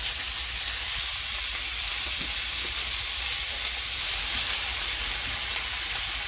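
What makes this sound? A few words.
frying food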